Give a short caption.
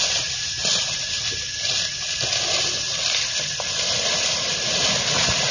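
Dry palm fronds rustling and crackling as they are gathered and handled.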